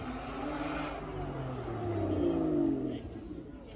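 Car engine accelerating, its pitch climbing as it gets louder, peaking about three seconds in and then fading as the car moves off.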